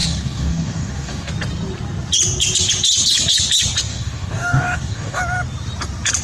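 Clusters of quick, high-pitched chirping and squeaking calls come in three bouts, with a few short, clear-pitched calls between the second and third, over a steady low rumble.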